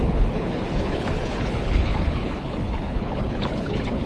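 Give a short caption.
Surf washing up and foaming on a sandy beach, with wind buffeting the microphone.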